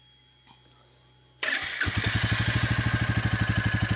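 A 2022 Royal Enfield Classic 350's single-cylinder engine is started on its electric starter about one and a half seconds in. After a brief crank it catches and settles into a steady, evenly pulsing idle through the exhaust, a normal start. Before the start there is only a faint hum and a few small clicks.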